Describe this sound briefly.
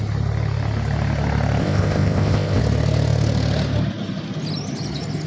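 A motor vehicle's engine running close by, with a steady low hum.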